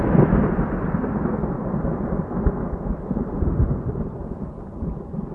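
Thunder rumbling and slowly dying away, its higher part fading first, with a few low swells in the rumble as it trails off.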